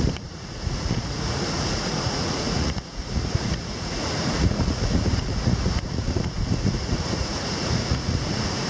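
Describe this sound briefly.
Waterfall plunging into a rocky pool: a steady, loud rush of falling water.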